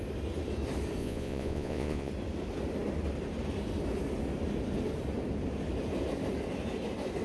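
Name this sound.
freight train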